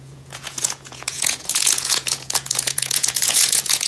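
Foil trading-card pack wrapper being torn open and crinkled by hand: a dense run of crackling that starts about a second in and grows loudest near the end.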